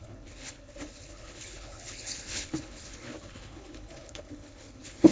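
Small handling sounds of hands decorating a clay pot with powders from small bowls: light taps and scrapes, then one sharp knock about five seconds in.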